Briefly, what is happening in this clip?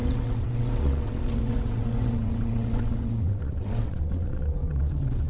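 Mitsubishi Pajero's 3-litre V6 petrol engine pulling steadily in low revs, heard from inside the cabin.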